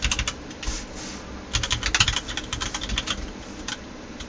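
Computer keyboard being typed on: quick runs of key clicks with short pauses between, as a web address is entered.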